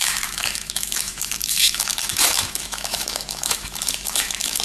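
Foil Pokémon booster-pack wrapper crinkling and tearing as it is ripped open by hand, a run of short, sharp crackles.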